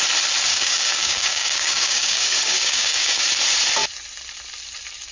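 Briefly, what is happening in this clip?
Fresh fenugreek (methi) leaves and green chilies sizzling loudly in hot coconut oil in a stainless steel pan, stirred with a steel ladle.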